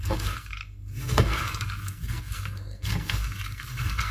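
Spatula stirring rice in a frying pan: irregular scraping and shuffling, with a sharp knock against the pan about one and a half seconds in.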